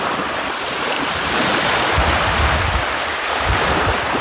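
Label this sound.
waves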